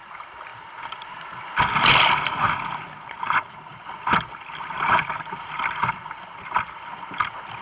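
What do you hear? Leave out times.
Kayak running fast, muddy high water on a creek: water rushing and splashing against the hull.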